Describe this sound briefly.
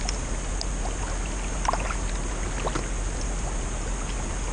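Kayak paddle strokes on calm water.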